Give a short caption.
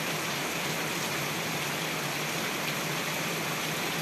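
Heavy rain falling on the leaves of dense shrubs and trees, a steady, even hiss of countless drops that does not let up.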